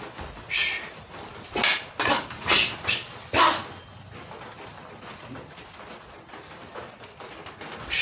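Training sticks striking each other in a partner stick-fighting drill: a quick run of about seven sharp clacks in the first half, then a lull with only a few faint knocks.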